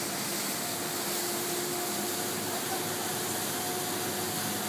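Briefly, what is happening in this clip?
Staten Island Ferry under way: a steady machinery drone with a hum that wavers slightly in pitch, over a constant rush of water and wind.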